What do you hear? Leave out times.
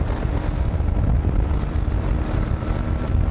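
Bajaj Pulsar NS 125's single-cylinder engine at high revs under full-throttle acceleration, up to its rev limiter in fourth gear.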